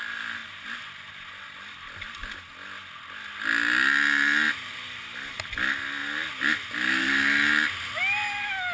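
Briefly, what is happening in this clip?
Dirt bike engine revving up and down as the throttle is opened and closed, heard from the rider's helmet camera.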